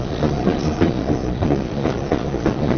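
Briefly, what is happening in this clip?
Narrow-gauge passenger train rolling along the track: a steady rumble of wheels on rail with frequent irregular clicks and clacks.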